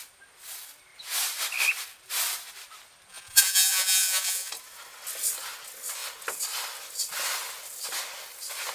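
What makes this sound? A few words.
rice winnowing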